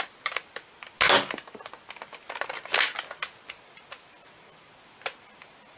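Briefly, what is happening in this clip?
X-Shot Reflex Revolver TK-6 toy foam-dart blaster being primed and fired.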